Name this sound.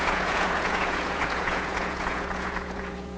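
applause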